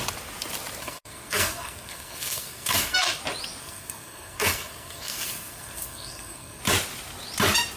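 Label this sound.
chopping bamboo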